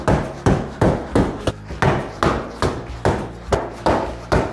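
A Fast Flash hammer, a leather sock filled with granular material, striking self-adhesive flashing onto flat profile roof tiles: a steady run of dull thuds, about two and a half a second, dressing the flashing down onto the tiles.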